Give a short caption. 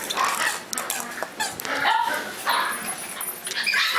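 Shiba Inu puppy yipping and barking over and over in short, high calls that follow one another closely.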